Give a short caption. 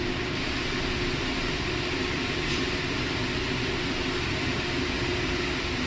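Steady room noise: a constant hiss with a low machine hum beneath it, with no change in level.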